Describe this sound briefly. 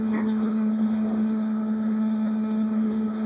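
A steady low hum.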